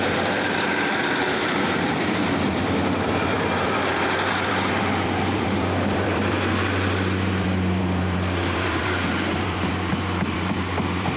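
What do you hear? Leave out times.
Diesel multiple unit train pulling out of the platform, its engines running with a steady low hum as the carriages roll past.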